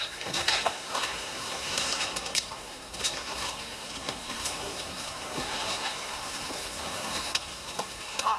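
Hiss and rustling on a police body camera's microphone, broken by scattered irregular knocks.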